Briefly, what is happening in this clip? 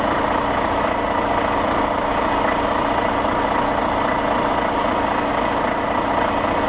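Big-rig truck's diesel engine running, heard close up from the front bumper.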